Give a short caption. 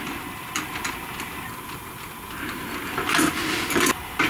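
Objects handled and set down on a wooden work board: a scattered series of sharp knocks and clicks from a glass cylinder, metal calipers and birch log rounds, with a faint steady tone in the background in the later part.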